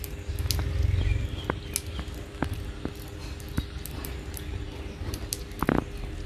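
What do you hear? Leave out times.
Cat eating rice from a metal dustpan: irregular small clicks and smacks of chewing.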